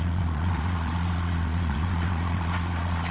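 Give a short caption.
Fendt 820 tractor engine running steadily as the tractor drives across the field towing a rotary hay rake, growing louder as it approaches.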